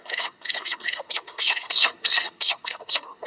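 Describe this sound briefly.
Chukar partridges calling: long runs of rapid, repeated clucking calls that swell and fade in waves.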